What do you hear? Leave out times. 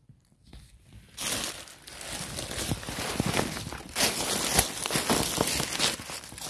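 Dry fallen leaves crackling and rustling as a hand moves them around a mushroom, in three long spells with short quiet gaps between.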